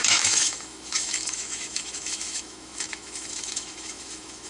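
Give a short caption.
African grey parrot tearing and chewing a cardboard playing-card box and pushing playing cards about with its beak: on-and-off bursts of crinkling, tearing and card rustle with sharp clicks.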